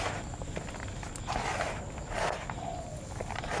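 Hands mixing organic black potting soil with raw rice husk in a plastic tub: gritty rustling in a few bursts, with a small sharp click about two and a half seconds in.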